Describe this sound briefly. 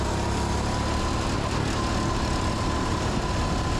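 Go-kart engine recorded onboard at speed, running continuously with its pitch rising and falling as the throttle is opened and eased, over steady road and wind noise.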